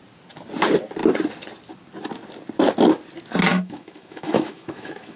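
Scissors slitting the tape on a cardboard shipping box and the box being worked open: a series of short scrapes, taps and cardboard rustles, with a sharp knock about a second in.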